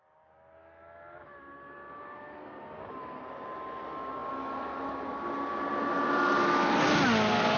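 Mansory Siracusa 458 Spider's 4.5-litre V8 accelerating hard toward the listener, upshifting twice early on, then passing close by about seven seconds in with a sharp drop in pitch as it goes away.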